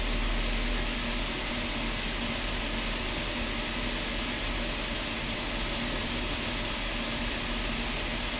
münzstr., exhaust
23.12.2008 00:15, dreary backyard, exhaust noise at night
Berlin, Germany, 23 December 2008